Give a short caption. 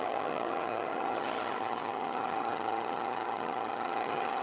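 Y81-130 hydraulic metal baling press with its power unit running steadily, a constant hum with a high whine.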